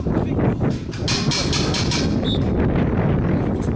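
Wind buffeting the camera microphone, a loud, uneven low rumble with gusts. A short high note sounds about two and a half seconds in.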